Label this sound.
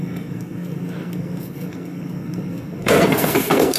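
air fryer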